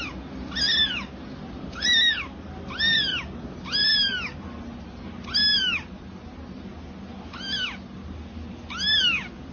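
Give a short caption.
Cats meowing. First come seven short meows that rise and fall in pitch over a steady background hiss.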